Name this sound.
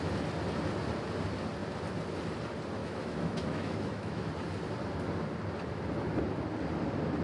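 tornado wind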